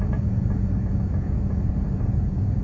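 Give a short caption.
Steady low rumble aboard a container ship under way.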